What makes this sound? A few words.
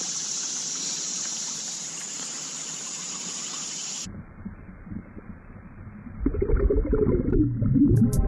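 creek water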